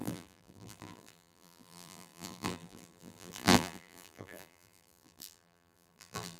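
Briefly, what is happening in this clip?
Cardboard parcel being cut and torn open with a small blade: scattered scraping, rustling and clicks.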